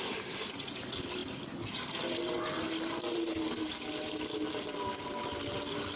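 Milk pouring in a steady stream from a steel pot into a metal pan, splashing into the milk already in it. A faint ringing tone comes in about halfway through the pour.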